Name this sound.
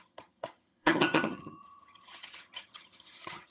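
tabletop objects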